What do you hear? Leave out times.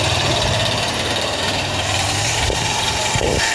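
A steady low engine hum runs under crinkling of a plastic bag.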